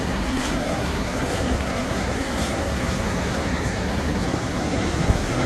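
Steady rushing noise of wind on the microphone and surf, with a few faint ticks about once a second.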